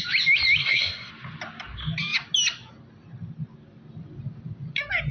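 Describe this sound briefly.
Parrot calls: a handful of short bouts of shrill, quickly gliding chirps and squawks.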